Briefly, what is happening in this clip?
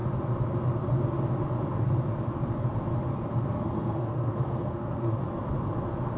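Steady low rumble with a hiss above it, unchanging throughout; no bird calls stand out.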